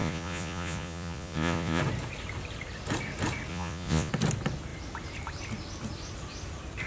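Cut pumpkin and carrot pieces being rinsed by hand in a bowl of water, with splashing and dripping and soft knocks as the pieces are dropped into a plastic basket. About six and a half seconds in, a steady hiss of water boiling in a pot takes over.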